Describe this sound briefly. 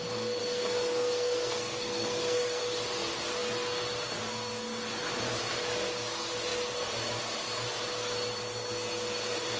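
Bissell CleanView upright vacuum cleaner running steadily as it is pushed back and forth over a dirty floor. Its motor holds a steady hum while crunchy debris crackles up through the nozzle.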